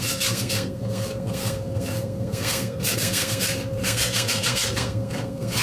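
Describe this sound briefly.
Paintbrush scraping thick paint across canvas in repeated short, scratchy strokes. A faint steady hum lies under it.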